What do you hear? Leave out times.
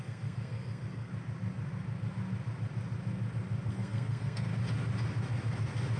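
GE C20EMP (CC 206) diesel-electric locomotive approaching at the head of a passenger train, its diesel engine a low, steady drone that grows louder as it nears.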